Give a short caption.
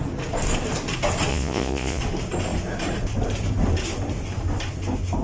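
Tram in motion heard from inside the passenger car: a steady low rumble with continual rattling and clattering from the car and its wheels on the rails.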